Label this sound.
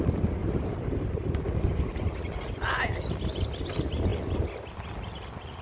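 wind noise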